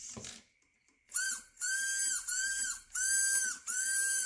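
Electric motor of an RC car whining in five short throttle blips. Each blip rises quickly, holds a high pitch for about half a second and falls away. The motor is driven by an ESC coated in Plasti Dip that is still working after being dunked in water.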